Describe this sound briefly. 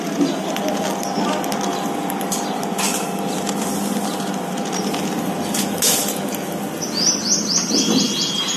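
Pet cage birds chirping.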